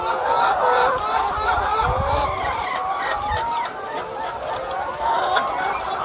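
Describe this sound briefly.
A flock of hens clucking and calling over one another in short, rising and falling notes.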